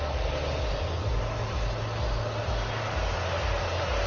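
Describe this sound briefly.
Airbus A320neo's Pratt & Whitney PW1100G geared turbofan engines running, a steady jet noise with a deep, uneven rumble underneath and no rise or fall in level.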